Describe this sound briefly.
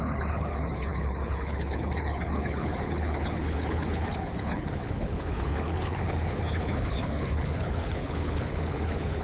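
Heavy diesel dump-truck engines running steadily with a continuous low drone.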